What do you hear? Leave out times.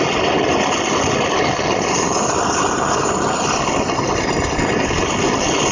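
Gas blowtorch flame burning steadily as it heats aluminium bars in a steel frying pan to melt them.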